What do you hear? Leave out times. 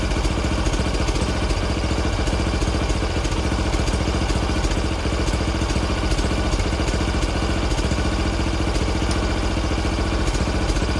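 Kobelco SS1 mini excavator's engine running steadily at idle, just started with a jump pack on a dead battery.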